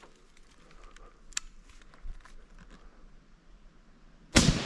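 Light rustling and snapping of leaves and twigs underfoot and against the body while stalking through undergrowth, then a single rifle shot near the end that echoes away over about a second.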